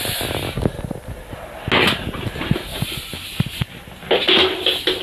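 Heat shrink tubing and cable being handled: faint rustling and light ticks, with a sharp click about one and a half seconds in and a brief cluster of rustling clicks about four seconds in.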